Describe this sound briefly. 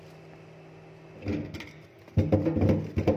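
Irregular knocks and rustling as fruit and vegetables are handled and dropped into a stainless steel sink.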